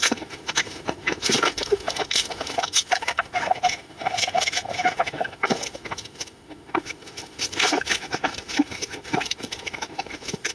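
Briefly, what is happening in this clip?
Wooden boards, dowels and plastic bar clamps being handled and set down.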